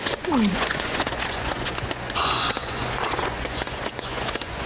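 Heavy rain falling steadily on a camping awning: a constant hiss thick with small taps.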